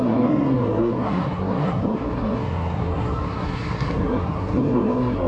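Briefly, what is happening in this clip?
Yamaha YZ250FX 250cc four-stroke single-cylinder dirt bike engine under race load, heard from on board. The revs repeatedly climb and drop as the rider works the throttle and gears across a rough field.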